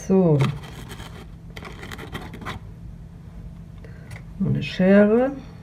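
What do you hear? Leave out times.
Sheer ribbon rustling and rubbing against a card gift box as it is tied into a bow.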